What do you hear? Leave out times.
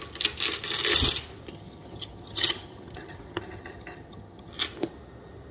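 Handling of a clear PVC crossbody bag: its metal chain strap clinks and the stiff plastic crinkles.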